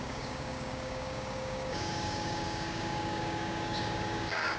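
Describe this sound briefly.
Construction machinery engines running with a steady hum, the pitch changing abruptly a few times.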